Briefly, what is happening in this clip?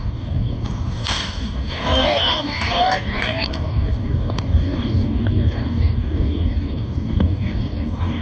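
A pitched baseball popping into the catcher's leather mitt.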